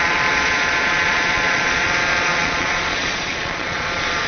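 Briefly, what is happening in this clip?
Multirotor drone's electric motors and propellers buzzing with a steady pitch, growing fainter as the drone moves away.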